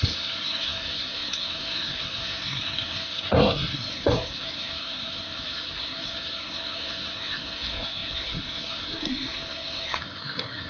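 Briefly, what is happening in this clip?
Samosas deep-frying in hot oil, a steady sizzle.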